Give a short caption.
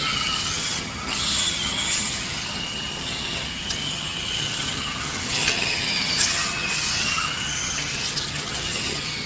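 Tamiya TT-02 electric 1/10-scale RC touring cars running laps, their motors and gears whining in pitch that rises and falls over and over as they speed up and slow down.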